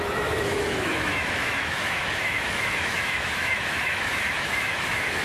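Italian high-speed electric train passing at speed: a loud, steady rush of wheels and air with a whine that falls slowly in pitch as it goes by, loudest about half a second in.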